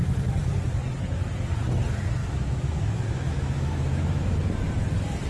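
Street traffic: cars and motorbikes passing close by on a busy road, engines running with a steady low rumble.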